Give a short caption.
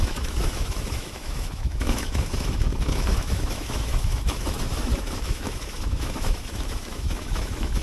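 Mountain bike riding down a dirt trail covered in fallen leaves: wind buffeting the microphone over tyres rolling on leaves and dirt, with the bike rattling and knocking over bumps.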